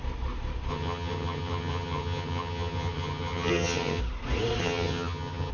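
Kawasaki Concours 14's inline-four engine running at idle, with two quick throttle blips about three and a half and four and a half seconds in, each rising and falling in pitch.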